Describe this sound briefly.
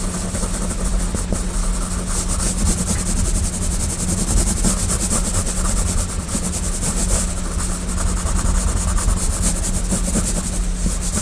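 Pencil scratching on drawing paper in quick repeated shading and sketching strokes, over a faint steady low hum.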